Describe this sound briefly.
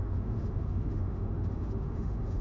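Steady low road and engine rumble heard inside a Kia Seltos cabin while driving.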